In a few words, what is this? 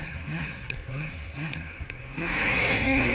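snowmobile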